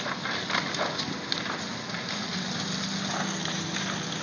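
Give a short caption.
Structure fire at a gas station and auto repair shop crackling and popping.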